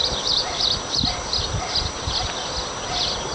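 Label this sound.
animal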